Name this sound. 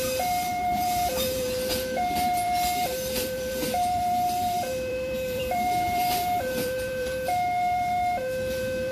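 crossing alarm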